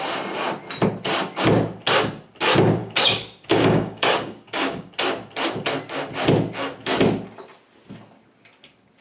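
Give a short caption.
Cordless drill-driver with a socket bit driving a screw through a radiator wall bracket into the wall, with many sharp knocks.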